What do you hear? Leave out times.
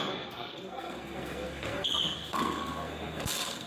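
A frontón rally.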